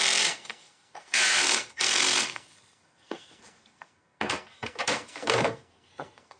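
Cordless power drill driving screws through a wooden shower-curb support into the plywood subfloor, in three short runs close together. A few seconds later come a handful of quieter knocks and scrapes as the shower pan is set down over the support.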